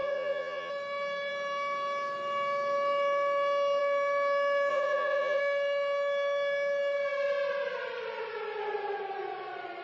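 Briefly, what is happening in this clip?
Civil defence siren sounding the military alarm, the warning of attack. One long wail.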